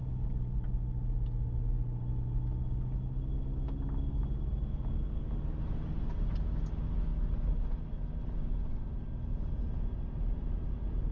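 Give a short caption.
A 4x4's engine running as it drives along a snowy gravel track, heard from inside the cab over a steady low tyre and road rumble. The engine note holds steady.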